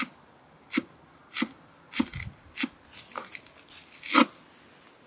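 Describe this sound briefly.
A large knife slicing through a red onion on a wooden chopping block.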